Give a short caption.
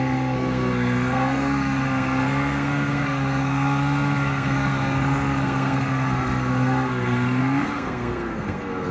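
Ski-Doo snowmobile engine running at a steady speed under way on a trail.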